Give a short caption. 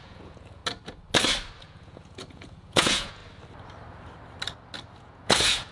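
Pneumatic framing nailer driving nails into lumber.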